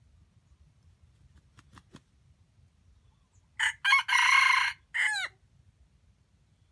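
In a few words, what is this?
rooster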